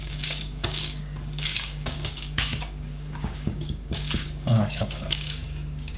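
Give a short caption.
Small plastic LEGO bricks clicking and rattling against each other as a hand rummages through a pile of loose pieces, searching for a part.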